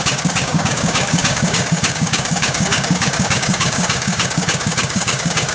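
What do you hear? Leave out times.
1907 Waterous fire engine's 16 hp gasoline engine running steadily with a rapid, even beat, driving its 330 GPM pump.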